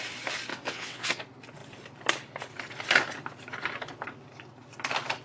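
Paper envelope being opened and a folded sheet of paper pulled out and unfolded: irregular crinkling and rustling with sharp little crackles.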